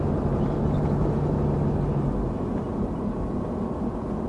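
Steady engine and tyre noise heard from inside a moving vehicle's cabin. A low steady hum fades out about two seconds in.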